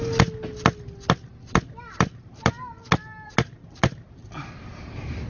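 A hand tool chopping into packed dirt beside a brick-lined valve box to widen the hole: nine sharp, evenly spaced strikes, about two a second.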